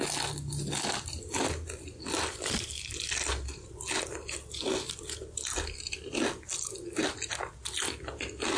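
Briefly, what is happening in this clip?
Close-up crunching and chewing of crispy KFC fried chicken: bites into the crunchy coating and rapid, irregular crunchy chews.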